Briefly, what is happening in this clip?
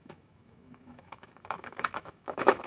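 Small toy train engines clicking and clattering against each other and a plastic storage tray as a hand rummages through them, in two spells.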